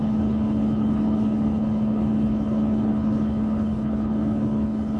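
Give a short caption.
Airbus A320 jet engines at climb power, heard inside the cabin next to the wing: a steady drone of engine and airflow noise with a strong low hum and several fainter steady tones above it.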